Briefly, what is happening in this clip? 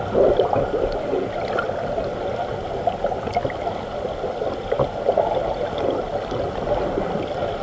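Stream water churning and bubbling around a camera held underwater, heard muffled as a continuous gurgling rush with small surges.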